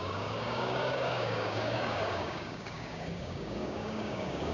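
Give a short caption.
Lifted UAZ Patriot 4x4's engine running and revving as it wades through a muddy river crossing.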